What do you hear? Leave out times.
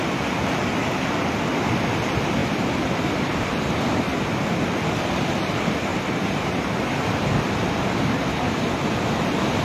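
A muddy river in flash flood rushing past in full spate: a steady, unbroken wash of torrential water. The filmer takes the surge for the result of a cloudburst upstream.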